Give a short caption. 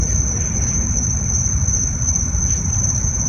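Crickets trilling steadily in one high, unbroken note, over a low steady rumble.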